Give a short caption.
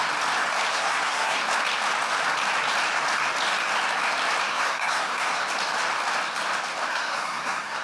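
Audience applauding steadily.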